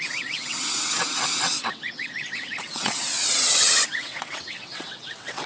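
White domestic goose hissing twice with its beak wide open, two long hisses, the second swelling louder, over a quick series of high peeps from its goslings.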